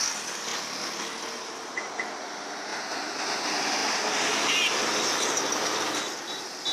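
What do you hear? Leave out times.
Road traffic passing close by.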